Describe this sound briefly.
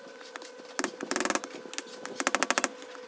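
Small metal RC differential parts (bevel gears, a steel shaft, the housing) clicking and tapping as they are handled and fitted together.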